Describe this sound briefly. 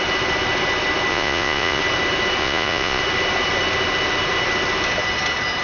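Dutch level crossing's mechanical warning bells ringing fast and without a break while the barriers are down, heard as a steady dense ringing.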